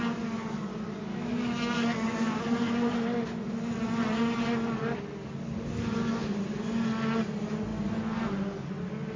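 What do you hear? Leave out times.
Several Brisca F2 stock cars racing round the oval, their engines revving and easing in a continuous rising and falling drone as the pack laps past.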